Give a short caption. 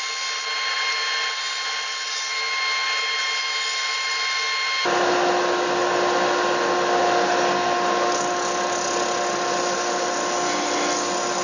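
12-inch disc sander running steadily with a whine while a template's outside curve is sanded against the disc.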